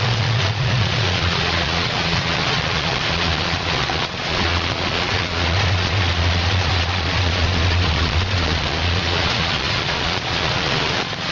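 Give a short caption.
Heavy rain pouring down in a severe thunderstorm.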